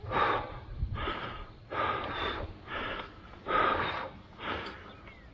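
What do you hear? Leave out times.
A person breathing hard and fast from exertion.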